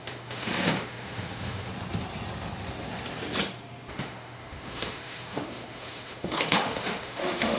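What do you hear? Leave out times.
Irregular rustling, crinkling and scraping of packaging being handled as a printer is unboxed: plastic wrap, styrofoam inserts and the cardboard box.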